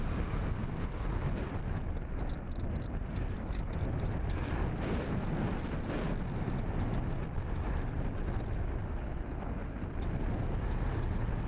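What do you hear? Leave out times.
Airflow rushing over the onboard camera of a Radian powered glider in low flight: a steady noisy rush with a heavy low rumble.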